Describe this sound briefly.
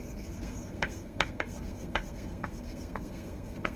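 Chalk writing on a chalkboard: irregular short taps and scratches as the letters are formed.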